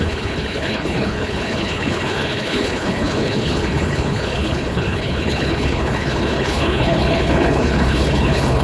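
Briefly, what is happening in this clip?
Coal train's freight cars rolling past on steel wheels, a steady rumble with clickety-clack over the rail joints.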